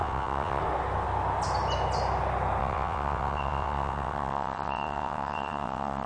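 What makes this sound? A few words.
road traffic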